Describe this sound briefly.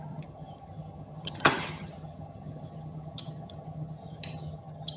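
Steel bolts and nuts clinking and clattering against each other in a plastic box as they are sorted by hand.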